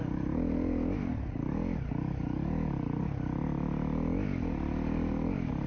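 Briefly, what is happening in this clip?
Dirt bike engine running as the bike is ridden, its pitch rising and falling with the throttle.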